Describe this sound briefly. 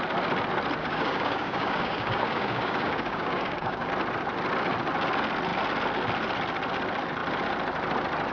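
Horse-drawn mechanical reaper clattering steadily as it cuts standing wheat: the reciprocating sickle-bar knife and its wheel-driven gearing and rake arms.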